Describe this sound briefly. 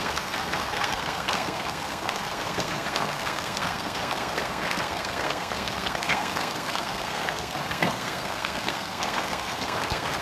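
Heavy hail and rain falling together: a dense, steady hiss of rain, with many sharp ticks of hailstones striking the ground.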